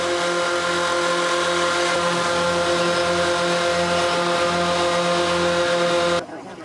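Hot-air balloon ground inflation: a loud, steady roar with a droning hum underneath, from a burner and inflator fan, lasting about six seconds and starting and stopping abruptly.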